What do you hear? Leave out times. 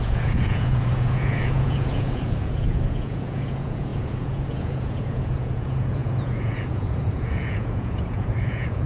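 Water sloshing around the legs of someone wading in a river.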